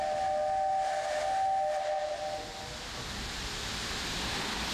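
Steam locomotive whistle blowing one steady two-note blast for about three seconds, then steam hissing out, building toward the end, as the engine starts to reverse.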